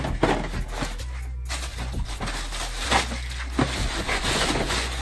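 Cardboard shoebox being handled and opened, with tissue paper rustling as a sneaker is unwrapped inside it; a few sharp knocks of the box, the loudest right at the start.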